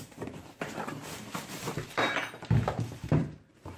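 Cardboard box being opened and handled: flaps rustling and scraping, then two thumps a little over half a second apart late on as the plastic-wrapped power tool inside drops out onto the wooden table.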